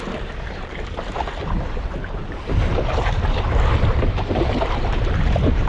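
Wind buffeting the microphone on a fishing boat at sea, with the rush and splash of water around the hull; it gets louder about two and a half seconds in.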